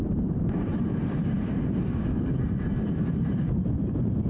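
Su-30SM fighter's twin turbofan jet engines, a steady low rumble as the jet flies past, with a higher hiss joining in from just under a second in for about three seconds.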